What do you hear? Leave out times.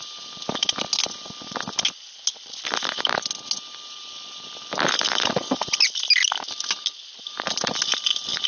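Light kitchen clatter.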